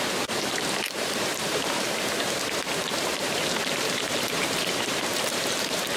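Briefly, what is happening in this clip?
Hot oil sizzling steadily as egg-battered fish pieces deep-fry in a pan.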